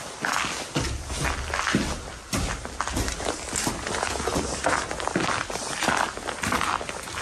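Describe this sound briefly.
Irregular footsteps on a concrete floor strewn with snow and debris.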